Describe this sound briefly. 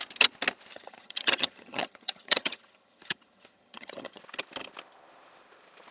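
Irregular metallic clanks, knocks and rattles of farm equipment being handled.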